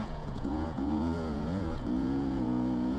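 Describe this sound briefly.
KTM 250 EXC two-stroke enduro motorcycle engine revving up and down over and over.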